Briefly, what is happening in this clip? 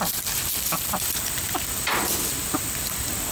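Buff Orpington chickens clucking faintly.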